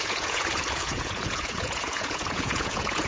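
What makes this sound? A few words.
drain outlet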